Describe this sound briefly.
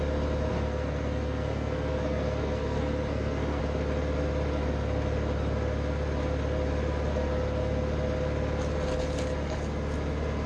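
Branson 4520 compact tractor's diesel engine running steadily as the tractor drags a box blade across loose dirt, heard close up from the machine.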